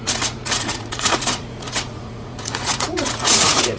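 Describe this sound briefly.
Aluminium foil crinkling and crackling as it is peeled back off a baking pan, in many quick sharp crackles with rustling in between, over a steady low hum.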